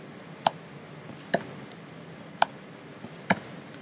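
Four sharp clicks about a second apart, from a computer mouse and keyboard, against a quiet room.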